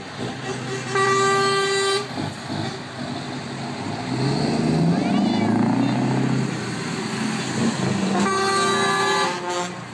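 A truck horn sounds one steady note for about a second. Then a heavy truck's diesel engine runs loud as the truck drives past. Near the end horns sound again for about a second and a half.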